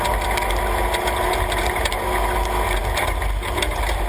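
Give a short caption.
Class 3 off-road race truck driving on a dirt road, heard from inside the cab: a steady, loud engine drone mixed with road and tyre noise, with a few light knocks from the rough surface.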